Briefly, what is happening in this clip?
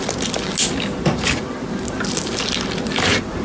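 Clear slime and white butter slime being squeezed, kneaded and pulled apart by hand, giving many irregular sticky crackles and pops.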